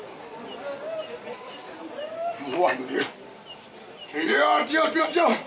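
A cricket chirps steadily at about four chirps a second, then a loud voice calls out near the end.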